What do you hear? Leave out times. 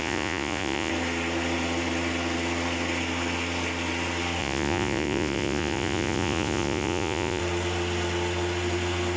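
Insecticide thermal fogging machine running with a steady, even drone, freshly started.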